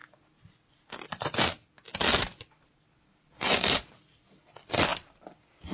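Woven foundation fabric being pulled off the gripper teeth of a punch needle frame, with four short ripping pulls about a second apart.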